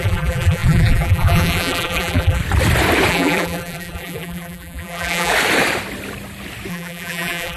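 Small waves of a calm sea lapping at the shore, with two soft washes about three and five and a half seconds in. Wind buffets the microphone in the first few seconds.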